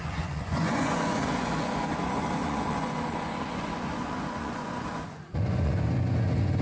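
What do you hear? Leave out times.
Motor-pump team vehicle engines running hard and revving, in several short cuts.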